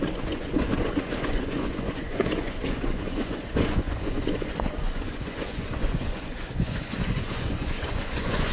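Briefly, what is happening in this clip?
Mountain bike riding down a muddy, rough singletrack: a continuous rattle and rumble of tyres, chain and suspension over the ground, with many small knocks.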